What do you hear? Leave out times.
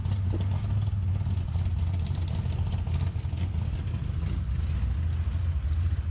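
Sand drag racing vehicles' engines revving.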